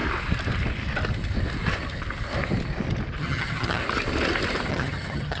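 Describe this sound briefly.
Mountain bike riding a trail at speed: wind rushing over the microphone over steady tyre and trail rumble, with many small knocks and clatters from the rough ground.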